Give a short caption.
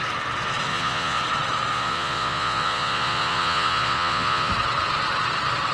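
HO scale model diesel locomotives running along the layout track.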